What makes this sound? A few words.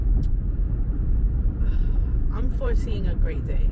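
car interior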